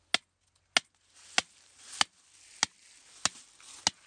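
Seven sharp, evenly spaced blows, about one and a half a second, driving a PVC-pipe soil sampler down into the ground to pull a soil core.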